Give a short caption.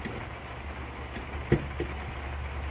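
Scattered light metallic clicks and taps, irregular and a dozen or so, as needle-nose pliers work at a spring and keeper in a Zexel diesel injection pump's plunger bores, over a low steady hum.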